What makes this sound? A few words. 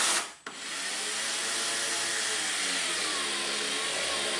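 cordless drill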